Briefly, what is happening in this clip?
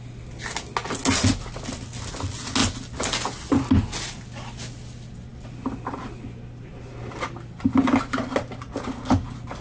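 A 2018-19 Noir basketball card box being opened by hand: packaging rustling and tearing in several spells, with a few sharp knocks and taps as the box is handled on the table.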